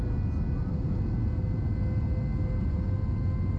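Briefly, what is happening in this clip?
Steady cabin noise of an airliner in flight: a deep, even rumble of the engines and airflow.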